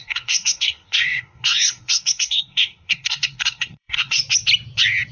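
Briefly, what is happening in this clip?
Long-tailed shrike (cendet) singing.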